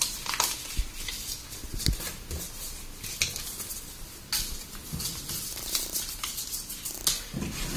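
Paper slips being folded and creased by hand on a wooden table: faint, scattered rustles and light crackles.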